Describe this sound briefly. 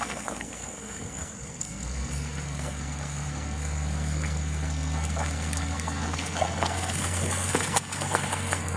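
Pond water splashing and sloshing as a boxer wades and Labrador puppies paddle through it, with many small irregular splashes.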